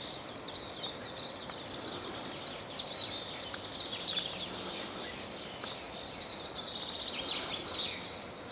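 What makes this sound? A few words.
bird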